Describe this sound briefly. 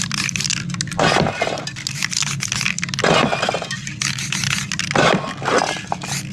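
Handling noise from spray-paint work: irregular knocks, scrapes and clinks.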